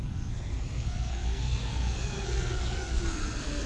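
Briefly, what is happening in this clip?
Radio-controlled monster truck running, its electric motor whining and rising and falling in pitch as the throttle is worked.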